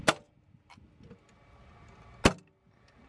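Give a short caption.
Hand pop-rivet gun being squeezed to fasten a number plate, giving a series of sharp metallic snaps and clicks, about six or seven in all.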